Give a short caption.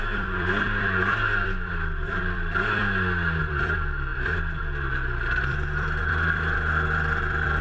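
Cagiva Mito 125's two-stroke single-cylinder engine.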